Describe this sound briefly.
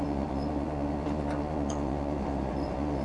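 John Deere 9500 combine's diesel engine running steadily, a constant low mechanical hum.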